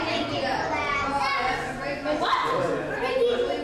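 Several children's voices calling out, high-pitched and overlapping, with no clear words.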